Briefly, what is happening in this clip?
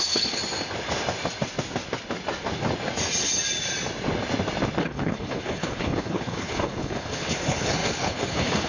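Broad-gauge train passing close by at a level crossing.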